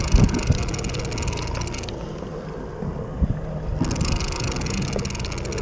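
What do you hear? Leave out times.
Wind buffeting the microphone on a fishing boat, over a faint steady hum from the boat's engine.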